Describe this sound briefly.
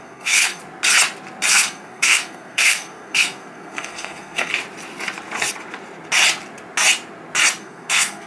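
Freshly sharpened knife blades, a cleaver and a smaller knife, slicing through a glossy magazine page in a paper-cutting sharpness test.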